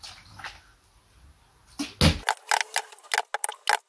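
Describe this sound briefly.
A thump.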